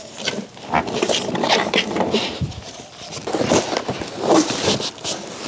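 Cardboard shipping box being pulled open and handled: irregular rustling, creasing and scraping of cardboard flaps, with scattered sharp clicks.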